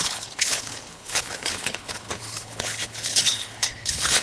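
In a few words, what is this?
digging tool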